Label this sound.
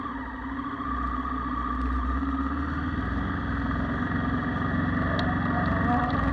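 motorcycle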